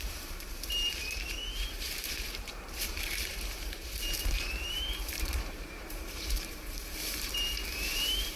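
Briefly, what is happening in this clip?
Footsteps crunching and rustling through dry bracken, with wind buffeting the microphone.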